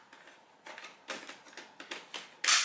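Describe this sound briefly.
Hard plastic clicks and knocks of a Dyson V15 Detect stick vacuum being put together, as the soft roller cleaner head and the wand are fitted and snapped into place. There are about a dozen separate clicks.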